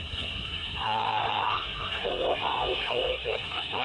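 Single-sideband voice from a 20 m amateur station coming through a Quansheng UV-K5 handheld's speaker over a steady hiss. The voice starts about a second in.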